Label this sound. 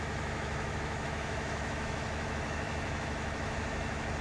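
concrete pump truck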